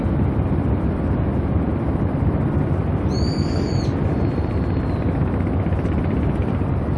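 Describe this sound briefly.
Steady low outdoor rumble of wind and waterfront background.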